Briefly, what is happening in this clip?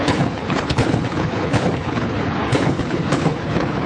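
Aerial firework shells bursting in a dense, continuous barrage of sharp bangs over a loud rumble.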